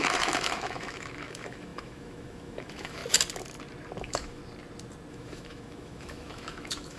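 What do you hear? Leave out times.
Close-up chewing and biting of a toasted cinnamon crunch bagel with cream cheese, with small wet mouth clicks and crunches.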